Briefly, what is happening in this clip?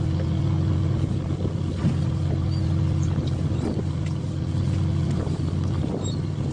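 Fishing boat's engine running with a steady low drone, with a few light knocks over it.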